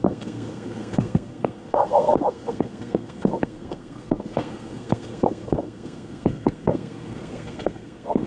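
Irregular sharp clicks or taps, about two or three a second, with a brief rustle about two seconds in.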